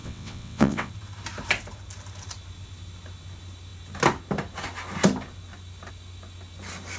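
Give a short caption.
Scattered clicks and knocks of things being handled.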